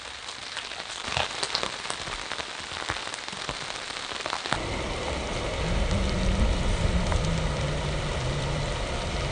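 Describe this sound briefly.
Rain falling on a tarp shelter and the woods around it, with scattered drips.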